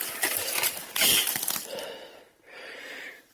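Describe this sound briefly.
A man breathing heavily close to the microphone.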